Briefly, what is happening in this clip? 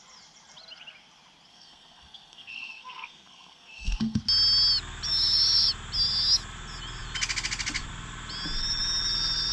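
Large hawk-cuckoo chick begging to be fed by its scimitar-babbler foster parent.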